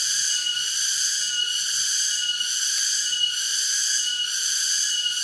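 Steady high-pitched insect chorus, pulsing about once a second.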